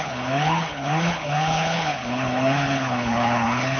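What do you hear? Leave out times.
Trail motorcycle engine revving.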